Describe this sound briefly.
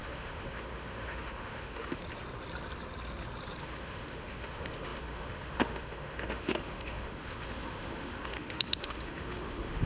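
Steady rush of moving water with a few light knocks and clicks, and a faint steady high whine underneath.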